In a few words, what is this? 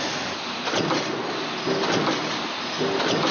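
factory machinery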